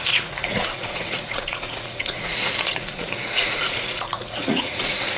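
Two people chewing bites of a deep-fried apple pie roll with a crunchy cinnamon-sugar crust: faint, scattered crunching and mouth sounds. Near the end one of them gives a short hum.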